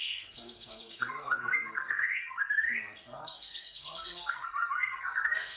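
White-rumped shama (murai batu) singing: several runs of quick, varied chirps and whistles with short breaks between them.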